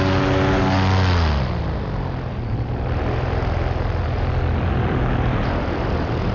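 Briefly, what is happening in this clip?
Paramotor engine and propeller running at steady throttle.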